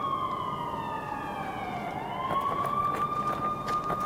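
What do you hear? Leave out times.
A police siren wailing faintly.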